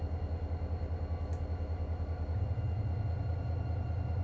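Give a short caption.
Diesel-electric locomotive's engine running with a heavy pulsing rumble and a steady whine.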